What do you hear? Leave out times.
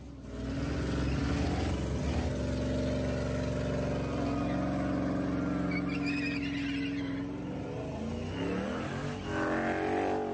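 Pickup truck engines held at high revs during burnouts, with rising and falling revving and rear tires squealing as they spin on the pavement.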